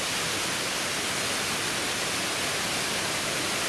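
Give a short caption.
Shiraito Falls, hundreds of thin waterfalls spilling down a 20 m curved cliff: a steady, even rush of falling water.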